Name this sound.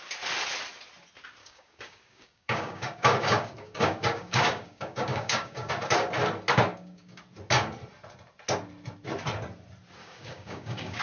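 stovepipe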